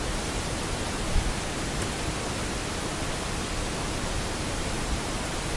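Steady hiss of microphone background noise, with a faint click about two seconds in.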